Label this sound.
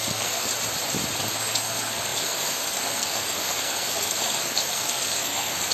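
rain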